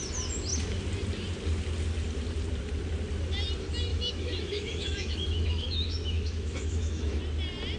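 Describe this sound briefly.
A boat's MerCruiser 7.4-litre V8 inboard engine idling with a steady low rumble, moving the boat slowly forward.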